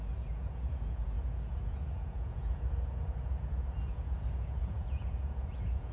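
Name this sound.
train horn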